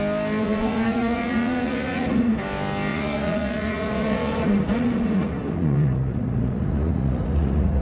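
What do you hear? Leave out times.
Honda K20/K24 inline-four in a stripped Acura Integra, heard from inside the cabin, pulling hard.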